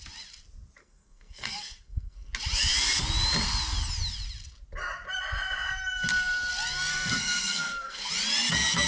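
A rooster crowing, three crows: one about two and a half seconds in, a long held one in the middle and another near the end. A few sharp knocks are heard between them.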